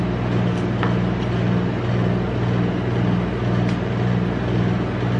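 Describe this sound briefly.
Steady low mechanical hum from the rolled-ice-cream cold plate's refrigeration unit, with a few light clicks of metal scrapers against the pan and cup.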